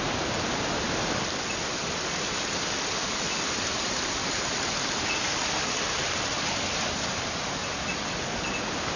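Steady rush of a mountain stream tumbling over rocks, an even hiss of falling water.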